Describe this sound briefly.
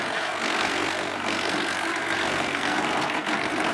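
Teknamotor Skorpion 500EB stationary drum wood chipper running under load, its knife drum chipping sawmill slab edgings fed in on the infeed conveyor.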